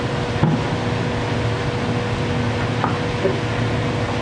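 Steady hiss and hum of kitchen air conditioning, with a few faint knocks and scrapes as a knife cuts through a raw whole chicken on a plastic cutting board.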